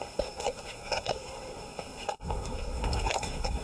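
Footsteps on paving and knocks from a handheld camera being carried while walking: irregular sharp clicks, the loudest a little over a second in and again about three seconds in, with a low rumble in the second half.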